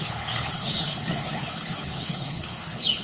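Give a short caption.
A steady low hum, with short bird chirps now and then.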